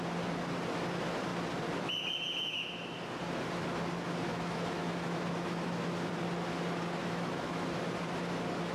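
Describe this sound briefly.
Steady electrical hum of a stationary electric train (TEMU2000 Puyuma set) at the platform, a low drone with higher overtones.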